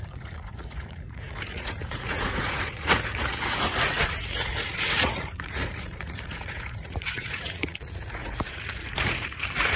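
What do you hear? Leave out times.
Irregular rustling and crunching of dry grass and weeds being trampled and brushed.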